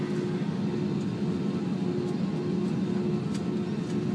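Jet airliner's engines running at idle during taxi, heard inside the cabin: a steady low rumble with a constant hum over it.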